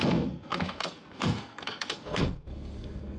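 A series of thumps and clunks like car doors and latches shutting, then, about two and a half seconds in, the Mercedes-Benz G-Class running steadily, heard from inside the cabin.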